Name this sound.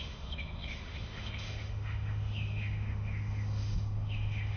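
animal calls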